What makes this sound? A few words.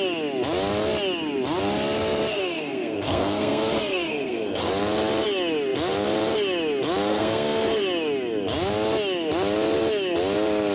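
chainsaw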